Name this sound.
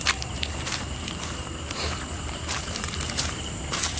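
rustling leaves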